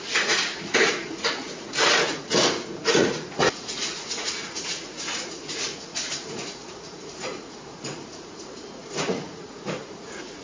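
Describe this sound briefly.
A sheet-metal electric fireplace insert being lifted by its handles and slid into a fireplace opening: scattered knocks, bumps and scraping against the firebox and hearth.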